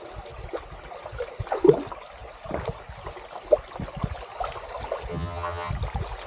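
Water trickling steadily, with scattered short knocks and low thumps over it.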